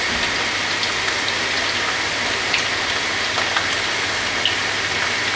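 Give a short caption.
Battered chicken pieces deep-frying in very hot oil: a steady sizzle with scattered small pops and crackles.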